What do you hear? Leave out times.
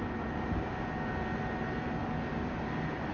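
Freight train rolling away into the distance, a steady low rumble with a faint steady high tone above it.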